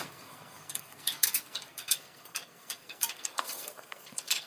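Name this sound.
hum, footsteps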